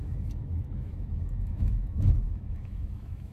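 Low, steady rumble of road and engine noise inside a moving car's cabin, with a brief knock about two seconds in.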